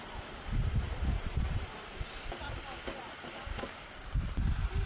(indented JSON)
{
  "title": "Tour des mineurs, Sainte-Barbe 2011, 15h + tir de bombarde",
  "description": "Sainte-Marie-aux-Mines Echery Sainte-Barbe Bombarde Tour des mineurs",
  "latitude": "48.23",
  "longitude": "7.16",
  "altitude": "432",
  "timezone": "Europe/Paris"
}